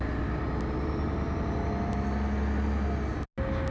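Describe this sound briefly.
Road traffic of cars and trucks running close by, a steady low rumble of engines and tyres.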